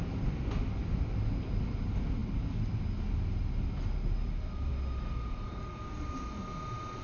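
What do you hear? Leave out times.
Moderus Beta MF15 AC tram running along the track with a loud low rumble.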